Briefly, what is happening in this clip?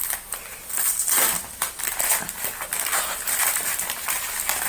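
Plastic courier mailer bag being torn open and pulled apart by hand.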